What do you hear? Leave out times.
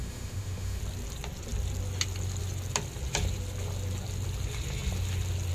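Pot of tinola, chicken and chayote soup, bubbling at the boil while a ladle stirs it, with a few sharp clinks of the ladle against the metal pot.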